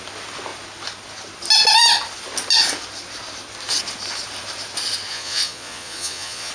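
Squeaky toy squeaking as a miniature schnauzer puppy bites it at play: one long squeak about one and a half seconds in, then a shorter one just after. Softer rustles and small knocks of play follow.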